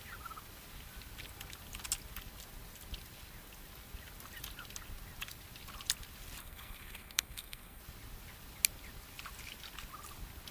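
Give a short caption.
Mallard ducks foraging in shallow water and mud: scattered sharp clicks and snaps from their dabbling bills.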